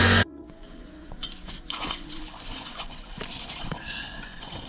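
Outboard motor running at speed, cut off suddenly about half a second in. After that, water slaps and sloshes against the side of a stopped inflatable boat, with scattered small knocks and clicks.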